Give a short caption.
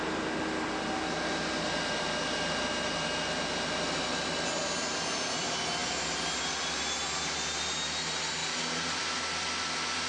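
Spindle of a 2010 Mazak Quick Turn Nexus 200-II CNC lathe running at high speed with no cut, a steady rushing hiss under several whines.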